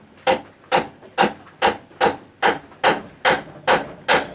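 A mallet tapping repeatedly on the power head of a Tohatsu 9.8 hp two-stroke outboard, about a dozen sharp, even strikes a little over two a second. The taps are meant to knock loose a power head that is stuck on its mounting.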